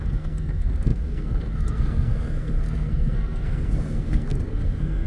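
Truck engine running with a steady low rumble.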